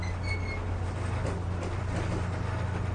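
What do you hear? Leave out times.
Railroad passenger coach in motion, heard from its open vestibule: a steady low rumble of the car running on the track.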